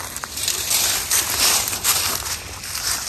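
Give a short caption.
Rustling and crinkling of a tarp and dry leaf litter as someone moves around close to the tarp and steps about, in irregular scrapes.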